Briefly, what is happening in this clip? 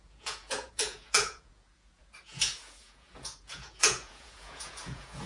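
Sharp clicks and knocks from handling a scoped air rifle on a plywood shooting table: one single click.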